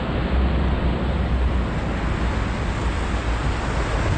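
Wind buffeting the action camera's microphone as it moves: a steady rushing noise with a heavy low rumble.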